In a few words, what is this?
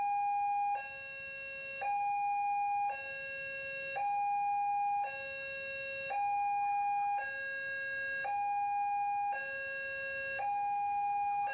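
level crossing siren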